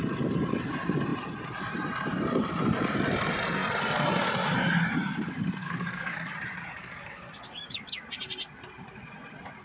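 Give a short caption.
Massey Ferguson 385 tractor's four-cylinder diesel engine running under load, pulling a five-tine cultivator through the soil.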